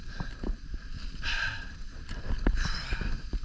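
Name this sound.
skis on snow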